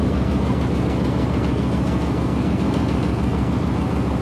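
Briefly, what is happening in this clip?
Beko washing machine on a fast spin, smashing: the drum knocks rapidly and steadily against the cabinet over the steady hum of the motor.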